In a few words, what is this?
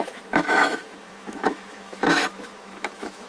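embroidery thread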